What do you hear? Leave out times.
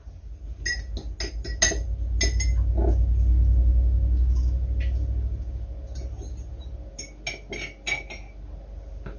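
Kitchen clatter of dishes, cutlery and glass: a string of short clinks and knocks as plates, a knife and a glass jar are handled on the counter.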